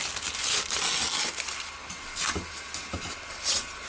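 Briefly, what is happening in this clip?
Hand-pushed carving chisel cutting into wood: short, sharp slicing and scraping cuts in irregular bursts, with quiet pauses between them.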